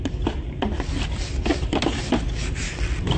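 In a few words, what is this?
blister packaging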